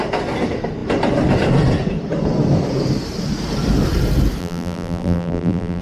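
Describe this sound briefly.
A train passing along the tracks, its wheels clicking in a quick run over the rail joints.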